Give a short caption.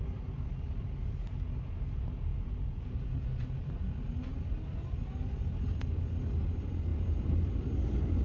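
Tram running noise heard from on board: a steady low rumble.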